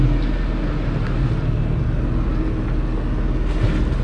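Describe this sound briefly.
A motor vehicle's engine humming steadily with a hiss of noise over it.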